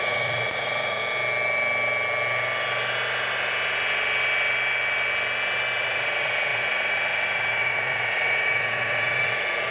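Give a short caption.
Rotary polisher running with a wool pad, compounding a car hood's paint: a steady motor whine that wavers slightly in pitch as the machine is worked across the panel.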